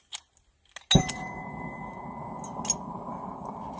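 A few sharp clicks, then a long-handled propane torch lighting with a sudden whoosh about a second in and burning steadily with a rushing hiss, a thin high whistle fading out after a couple of seconds.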